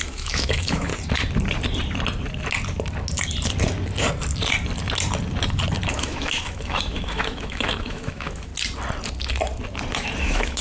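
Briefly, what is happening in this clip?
Close-miked eating of chicken egg fried rice and chicken manchurian: chewing big mouthfuls with a steady stream of wet mouth clicks and smacks. A steady low hum runs underneath.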